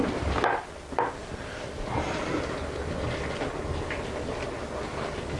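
Two sharp clicks of kitchenware in the first second or so, then a steady low rushing noise.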